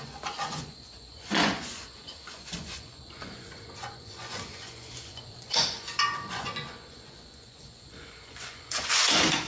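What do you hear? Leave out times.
Scattered metallic clinks, knocks and short scrapes of hand tools and parts handled in a tractor's engine bay while a new belt is fitted to the alternator pulley, with quiet gaps between them.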